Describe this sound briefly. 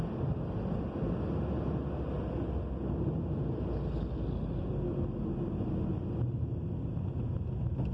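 Steady road and engine noise of a moving car, heard from inside the cabin: a continuous low rumble of tyres on asphalt with the engine droning underneath.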